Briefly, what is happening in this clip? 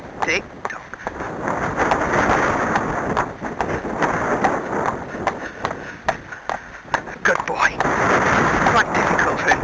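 Wind rushing over a camera microphone, turned down low, with a faint muffled voice under it.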